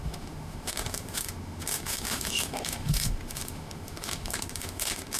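Shiny Topps Chrome trading-card pack wrappers crinkling and clicking as the packs are picked up and shuffled by gloved hands, with a soft knock about three seconds in.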